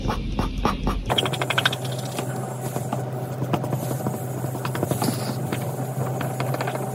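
Tombow Mono Zero pen eraser scratching faintly over charcoal-covered paper in many quick, short strokes, lifting charcoal to draw beard highlights.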